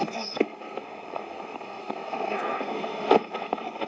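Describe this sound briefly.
Zenith multiband portable radio tuned between stations: static hiss with faint steady tones.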